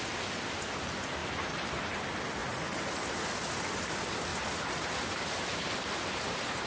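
Steady rain falling on wet asphalt, an even hiss with no distinct events, growing slightly louder toward the end.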